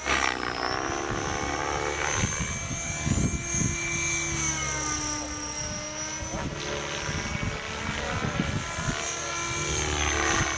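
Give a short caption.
Align T-Rex 600E electric RC helicopter.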